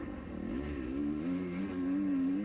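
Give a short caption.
A 2021 Kawasaki KX250X four-stroke single-cylinder dirt bike engine under hard riding, its pitch rising and falling again and again with the throttle.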